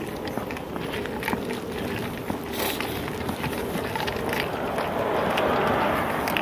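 Footsteps of a person walking on a concrete sidewalk, irregular short scuffs and taps over a steady outdoor hiss.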